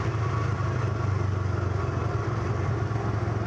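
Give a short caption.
Side-by-side UTV engine running steadily while it is driven down a rough dirt trail, loud and heard from the driver's seat.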